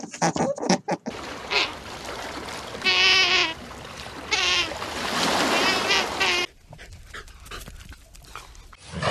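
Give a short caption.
A run of bird calls.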